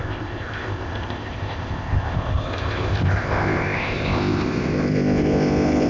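Modified Toyota Fortuner SUV engine running under load as it drives up a large sand dune, the engine and tyre noise growing steadily louder.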